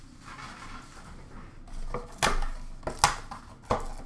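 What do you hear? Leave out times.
Hands unwrapping and unpacking a sealed box of hockey cards: wrapping crinkling and tearing, and cardboard card boxes and packaging handled and set down with irregular clicks and knocks.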